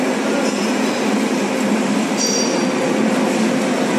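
Metal lathe running, its four-jaw chuck spinning with an off-centre workpiece: a steady mechanical drone of motor and gearing. A brief high-pitched squeal comes about two and a half seconds in.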